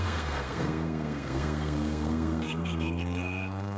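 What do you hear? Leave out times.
Rally car engine revving hard under full acceleration, its pitch climbing through each gear and dropping sharply at each of several upshifts.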